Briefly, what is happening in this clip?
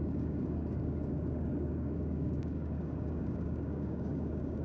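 Steady cabin drone inside a Boeing 737-800 in flight: a constant low hum from its CFM56 turbofan engines under an even rush of airflow.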